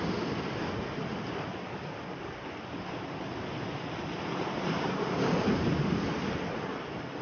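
Sea surf washing against rocks, with gusting wind on the microphone; the wash swells loudest about five to six seconds in.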